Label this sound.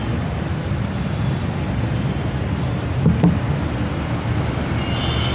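cricket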